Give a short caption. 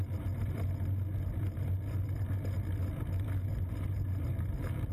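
Steady, loud low rumble of wind and road vibration on a seat-post-mounted GoPro Hero 2 in its housing as the bicycle rides along.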